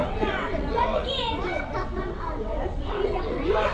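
Children's voices chattering and calling out over one another, high-pitched and indistinct, with no clear words.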